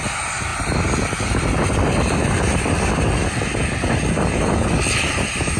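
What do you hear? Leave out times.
The two Pratt & Whitney PW127M turboprop engines of an ATR 72-600 running as the airliner taxis past.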